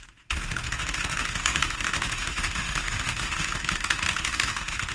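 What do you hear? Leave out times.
Typing on a computer keyboard.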